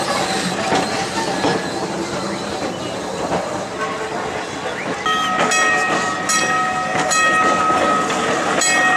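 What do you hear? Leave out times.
An electric trolley car running past over the rails.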